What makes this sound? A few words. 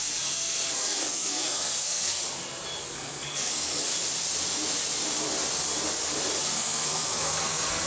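compressed air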